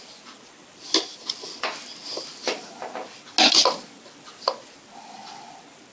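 A few scattered wooden knocks and clacks from a rigid heddle loom as the heddle and shuttle are worked for a down-shed pick. The loudest is a quick double knock about three and a half seconds in.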